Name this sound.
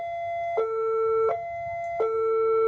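level crossing alarm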